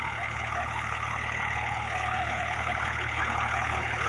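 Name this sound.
tractor engine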